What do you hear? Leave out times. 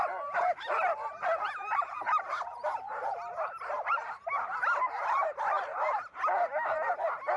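A team of harnessed sled dogs barking, yipping and howling all at once in a dense, unbroken din: dogs held back at a race start, eager to run.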